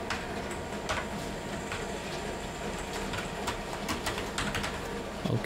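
Computer keyboard being typed on: faint, irregular key clicks.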